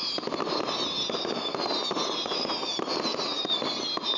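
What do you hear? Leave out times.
Fireworks finale barrage: a dense, unbroken stream of bangs and crackling from many shells at once. Many short whistles falling in pitch run over it throughout.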